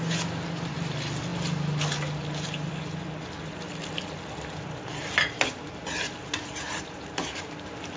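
Slotted metal spatula stirring a thick sauce gravy in a non-stick frying pan, scraping through the sauce, with several sharp taps against the pan in the second half. The gravy is being stirred as cornflour slurry is worked in little by little, so that it does not form lumps.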